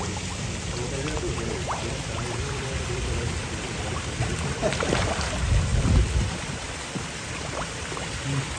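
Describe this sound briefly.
Pond water splashing and trickling as a crowd of koi churn the surface, with many small slaps and drips.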